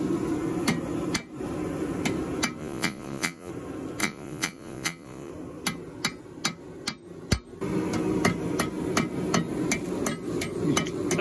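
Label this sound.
hammer on anvil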